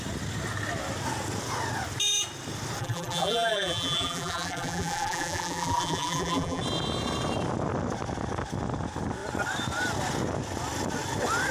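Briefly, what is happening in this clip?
Busy street traffic heard from a moving vehicle: steady engine and road noise.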